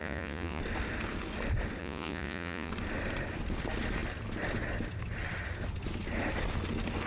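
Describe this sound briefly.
Scott Spark 950 mountain bike rolling over dirt singletrack, with a steady low rumble and rattle from the tyres and bike, and the rider's heavy breathing in quick, regular puffs.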